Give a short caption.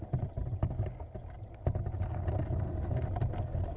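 Scuba diver breathing underwater through a vintage double-hose regulator.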